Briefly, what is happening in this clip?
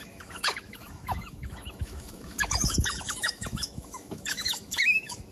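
African painted dogs chirping and twittering: many short, high, bird-like calls in irregular flurries throughout.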